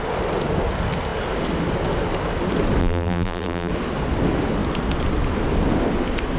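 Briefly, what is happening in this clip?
Wind buffeting the microphone and road noise from a moving bicycle.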